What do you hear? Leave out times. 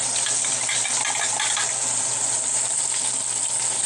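A ribeye searing in bacon grease in a stainless skillet, sizzling steadily.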